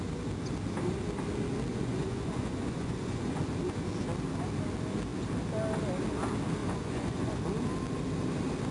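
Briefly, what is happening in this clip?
Steady cabin noise of a Boeing 737-800 on final approach, a low, even roar of its CFM56 turbofans and airflow heard from a window seat. Faint voices are heard beneath it in places.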